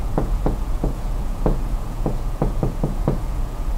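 Dry-erase marker on a whiteboard, writing: a string of about a dozen faint, quick taps and short strokes at an uneven pace as the marker is set down and lifted.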